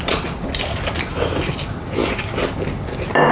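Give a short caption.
Chewing and eating noises of people eating stir-fried noodles with chopsticks.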